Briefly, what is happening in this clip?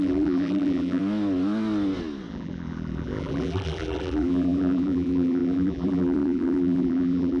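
Dirt bike engine under way, revving up and down again and again as the throttle is worked, with a few short lulls where the revs drop off.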